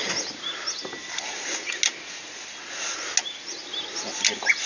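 Three sharp clicks, a second or so apart, over a quiet outdoor background with a few faint bird chirps.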